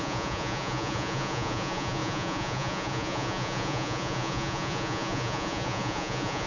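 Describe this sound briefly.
Subaru Impreza WRX Type R STi Version IV's turbocharged EJ20 flat-four idling steadily.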